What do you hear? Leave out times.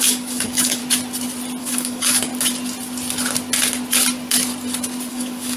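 A deck of tarot cards being shuffled by hand, the cards clicking and slapping together in quick, irregular taps, over a steady low hum.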